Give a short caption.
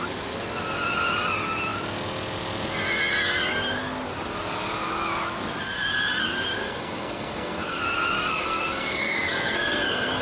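A car drifting. The engine revs up and down in rising and falling sweeps.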